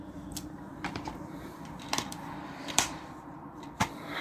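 A plastic DVD case being handled and shut: a handful of sharp plastic clicks and taps spread out over a few seconds.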